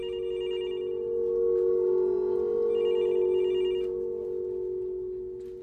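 A telephone ringing twice, each ring a trilling burst a little over a second long, over a steady low tone.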